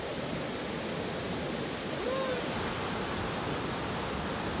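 Ocean surf breaking and washing in steadily, a constant rushing noise, with a brief voice sound about two and a half seconds in.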